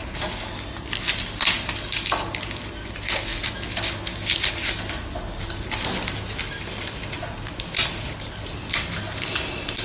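A baby macaque biting and chewing lotus seeds: faint, sharp crunching clicks that come irregularly, a dozen or so, over a low steady hum.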